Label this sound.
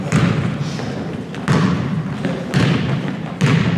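basketball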